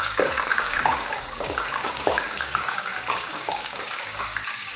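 Batter-coated eggplant slices deep-frying in hot oil in a karahi: a steady sizzle with many small crackles and pops.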